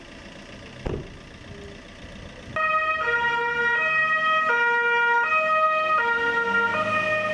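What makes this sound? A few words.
police siren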